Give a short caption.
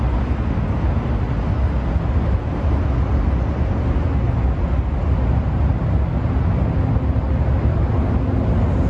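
Mazda CX-30's SkyActiv-X 2.0-litre four-cylinder engine idling cold, heard at the tailpipe as a steady low exhaust rumble.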